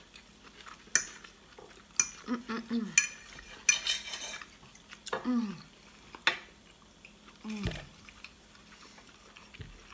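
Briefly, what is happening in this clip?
Knives and forks clinking and scraping on ceramic dinner plates as roast beef is cut and eaten.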